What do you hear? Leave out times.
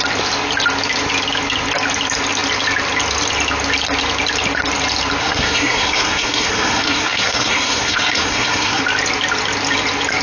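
Water dripping and trickling into an aquarium, many small drips over a steady low hum.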